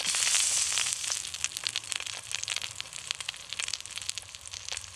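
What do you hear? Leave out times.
A wagyu steak sizzling in hot fat in an iron pan.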